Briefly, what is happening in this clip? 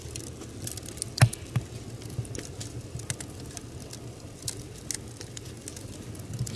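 Wood fire burning in an adobe earth oven, crackling with irregular snaps and pops over a low steady rumble.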